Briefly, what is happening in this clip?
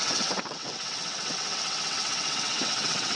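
Engine of a heavy-haul modular transporter running steadily as it moves, with a couple of sharp knocks.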